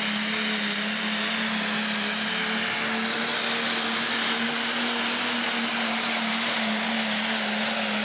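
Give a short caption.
Pro stock pulling tractor's turbocharged diesel engine running flat out under load as it drags the weight-transfer sled, a loud steady drone that holds one pitch throughout.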